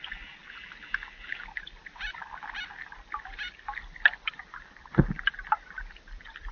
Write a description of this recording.
Hydrophone recording in a pond. Hundreds of tadpoles circling around my underwater mic.